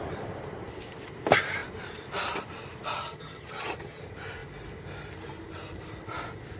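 The rumble of an explosion fades out, then a boy gasps and pants for breath in a series of short, rough gasps. The first gasp is the loudest, and the others follow about every two-thirds of a second.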